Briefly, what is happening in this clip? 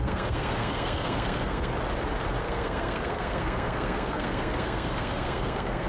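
Steady rain pattering heavily against windows, an even hiss.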